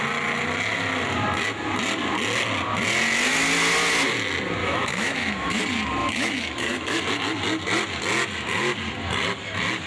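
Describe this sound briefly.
Mud truck's engine revving hard as it runs the course, its pitch rising and falling again and again.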